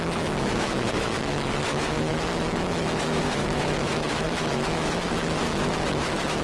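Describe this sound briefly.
ETFD2 multicopter's electric motors and propellers running in flight, a steady drone whose pitch drifts up and down with throttle, under a heavy steady hiss from the analog FPV downlink.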